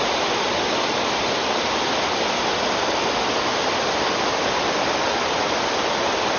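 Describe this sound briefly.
Steady rushing roar of a tall waterfall pouring down a rock face into a forest gorge.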